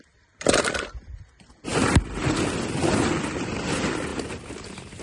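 Plastic ball-pit balls clattering and rustling against each other as they are stirred: a short rush about half a second in, then a longer one from about two seconds in that slowly fades.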